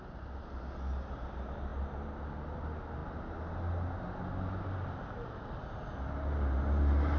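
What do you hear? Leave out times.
City street traffic at an intersection.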